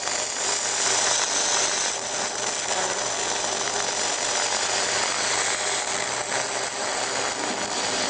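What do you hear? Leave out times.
Fiber laser engraving machine deep-engraving a zinc-alloy (Mazak) buckle: a steady, dense crackling hiss as the pulsed beam ablates the metal, with faint steady high tones under it.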